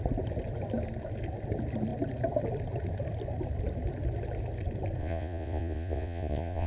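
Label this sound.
water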